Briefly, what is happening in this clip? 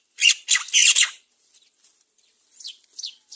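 Myna nestlings' begging calls.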